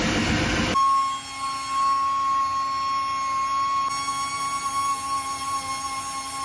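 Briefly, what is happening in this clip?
Angle grinder cutting into a skull ornament to open its mouth, a steady grinding noise.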